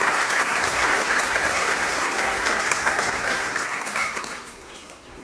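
Audience applauding, the clapping dying away about four seconds in.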